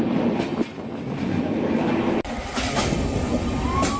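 Passenger train running on the rails, its carriage wheels clicking over the rail joints. About two and a half seconds in, the sound changes abruptly to a louder, deeper rumble with sharp knocks and a high held tone near the end.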